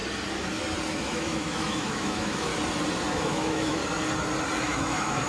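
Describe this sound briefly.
Steam locomotive running in along the platform and passing close by.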